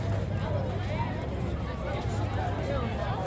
LA - martin luther king memorial parade at crenshaw / martin luther king jr, spectators and water sellers
CA, USA, 20 January, 13:30